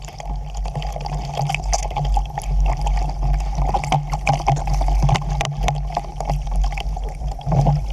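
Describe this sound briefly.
Lake water sloshing and splashing over the deck and against the hull of a small Sabot sailboat that is swamped, with many small irregular splashes over a steady low wind rumble.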